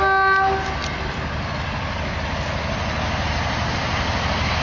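Diesel locomotive sounding a short, loud horn blast just after the start, then the steady low drone of its engine working under load as the train approaches.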